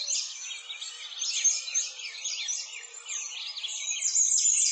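A dense chorus of songbirds chirping and trilling, many quick high chirps overlapping, growing louder near the end.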